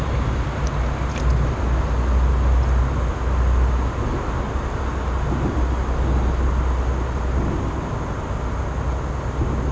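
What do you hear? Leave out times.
Steady low rumble of road traffic crossing the concrete highway bridge overhead, heard from underneath the deck.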